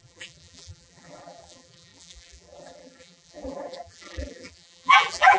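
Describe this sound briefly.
Terrier puppies at play.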